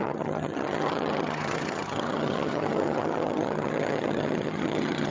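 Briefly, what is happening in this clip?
Go-kart engines running as karts lap the track, a steady mechanical noise throughout, mixed with wind on the microphone.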